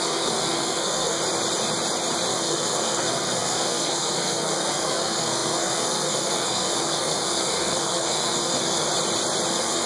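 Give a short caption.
Steady hiss of a glassblower's hand torch flame playing on a glass tube.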